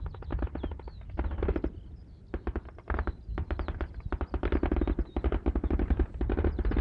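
Machine-gun fire: several rapid bursts of shots with short gaps between them, the longest burst in the second half.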